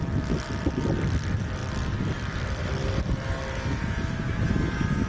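Radio-controlled model airplane's engine and propeller droning steadily overhead, with gusts of wind buffeting the microphone.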